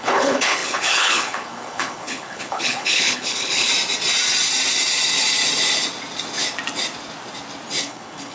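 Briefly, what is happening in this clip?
Clicks and paper rustles as a paper filter is handled and set into a coffee dripper.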